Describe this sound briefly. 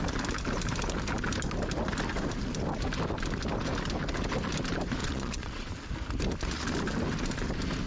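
Mountain bike rolling fast over a rough dirt trail.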